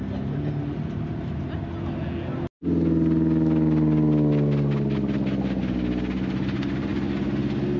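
Nissan S13 drift car's engine idling. After a brief drop-out about a third of the way in, it runs louder at low revs as the car pulls away.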